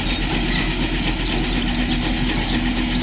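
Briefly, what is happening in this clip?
Truck-mounted mobile crane's diesel engine running steadily at a constant speed, a low even hum.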